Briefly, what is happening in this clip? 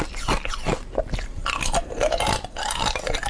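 Close-miked crunching of thin, hollow ice being bitten and chewed: a dense, continuous run of crisp cracks and crunches.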